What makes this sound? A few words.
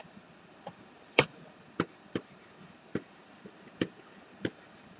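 computer clicks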